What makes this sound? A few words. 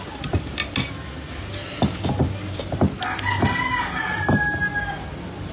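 rooster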